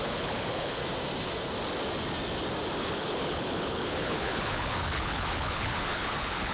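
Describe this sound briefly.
Steady loud wind rush over an onboard camera on a turbine-powered RC jet in high-speed flight.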